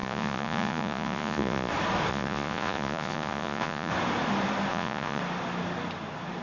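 Steady low machinery hum over a broad rushing noise, easing off slightly near the end.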